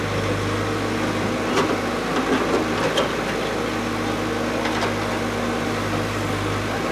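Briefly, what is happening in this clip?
CASE 770 EX backhoe loader's diesel engine running as the backhoe digs.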